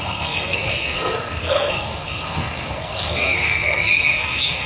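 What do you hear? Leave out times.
Crickets or other insects chirping in a steady high trill, with a few faint clicks of laptop keys.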